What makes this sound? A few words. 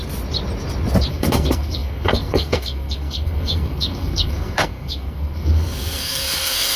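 jigsaw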